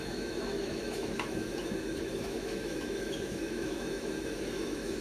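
Steady low rushing background noise, with one faint click about one and a half seconds in.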